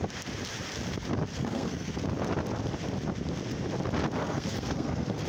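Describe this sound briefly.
Storm wind buffeting the microphone in uneven gusts, over heavy surf breaking against the sea wall.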